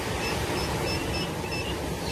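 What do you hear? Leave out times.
Steady background ambience with faint, short, high chirps repeating in small runs.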